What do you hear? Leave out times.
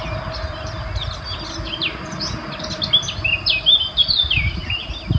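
Songbirds singing in a garden.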